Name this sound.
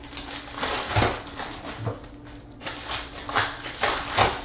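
foil wrapper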